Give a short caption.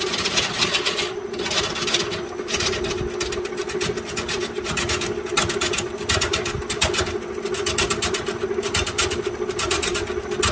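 Wood lathe motor humming steadily while a hand-held turning tool cuts the spinning bamboo workpiece, in bursts of rough scraping and rapid chatter that come and go as the tool bites.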